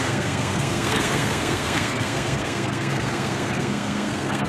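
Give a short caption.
Waves washing against the shore with wind buffeting the microphone, under the steady low drone of motorboat engines out on the water.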